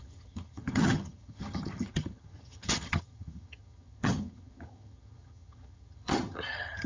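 A handful of separate dull thumps and knocks, two of them close together about two and a half seconds in, followed near the end by a short rustling scrape. No vacuum motor is running.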